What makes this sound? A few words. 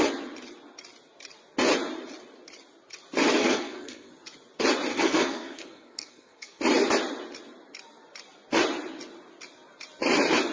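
snare drum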